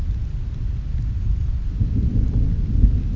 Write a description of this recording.
Desde lo alto de una pequeña colina en la encrucijada del sendero hacia Santa Perpetua se siente acercándose una tormenta.